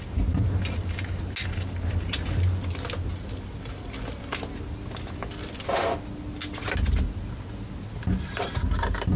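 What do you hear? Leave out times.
Aluminium frame rails and small metal parts of an Ortur Laser Master 3 laser engraver kit being handled and set down on a wooden workbench: scattered clicks, clinks and knocks, with a few dull thumps.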